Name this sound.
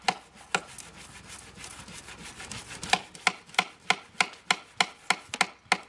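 tool on wood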